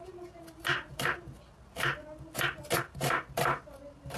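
Kitchen knife slicing a peeled onion on a wooden cutting board: about eight sharp, irregularly spaced knocks as the blade cuts through and meets the board.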